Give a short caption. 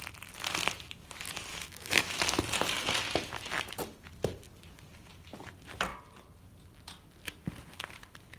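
Nearly flat knobby mountain-bike tyre rolling slowly back and forth over a gritty concrete floor, its tread crunching and crackling against the grit in several swelling surges, with scattered clicks.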